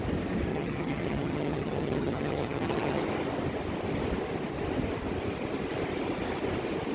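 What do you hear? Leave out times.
Moscow Metro train pulling out of an underground station, its motors and wheels rumbling along the rails and echoing in the hall.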